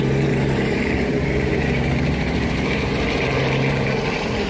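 Small helicopter flying by, its engine and rotor making a steady drone.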